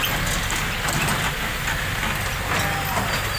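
Diesel tractor engine running steadily, a continuous low drone.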